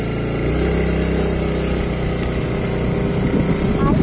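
Small motorbike engine running steadily at low revs, picking up slightly a little under a second in.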